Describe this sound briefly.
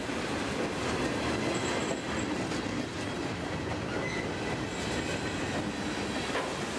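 Freight train of empty aluminum-ingot flatcars rolling past at close range.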